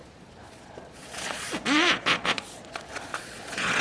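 Origami paper being folded and creased by hand: bursts of rubbing and rustling from about a second in, with short squeaky glides near the middle.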